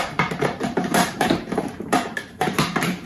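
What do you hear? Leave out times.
Plastic lid and bowl of a Bosch MCM3200W food processor clicking and knocking as it is twisted and pressed onto its seat, in many irregular sharp clicks. The lid is caught and has not yet locked into the safety interlock, so the machine stays without power.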